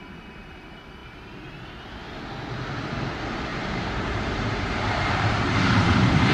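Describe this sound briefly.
A single-engine propeller plane drones past on the runway.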